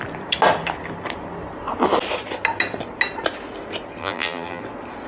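Wooden chopsticks and a wooden spoon clicking and tapping against the bowls: a string of short, sharp clicks, busiest between about two and four and a half seconds in.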